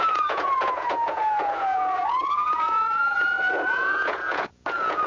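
Police car siren in a slow wail: the pitch falls over about two seconds, then sweeps quickly back up, twice, over a run of sharp clicks. The sound cuts out for a moment near the end.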